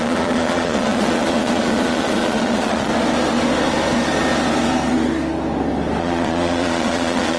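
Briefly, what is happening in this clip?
Yanmar 3TNV84-T three-cylinder turbo diesel engine running steadily, heard close up in the engine bay.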